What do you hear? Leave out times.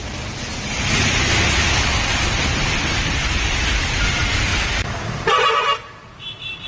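A car driving through deep floodwater.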